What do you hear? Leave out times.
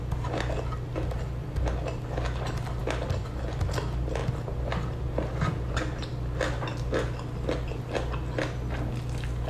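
Close-miked eating by hand: chewing and wet mouth clicks from mouthfuls of rice and duck meat, with fingers squishing rice on a wooden board. A steady low hum runs underneath.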